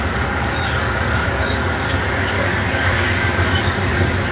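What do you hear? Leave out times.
Amtrak passenger train's stainless-steel cars rolling past, with a steady low rumble of wheels on rail.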